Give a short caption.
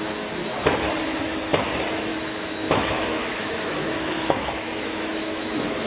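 Steady machinery drone: an even hiss with a low steady hum under it, broken by a few sharp knocks and clicks.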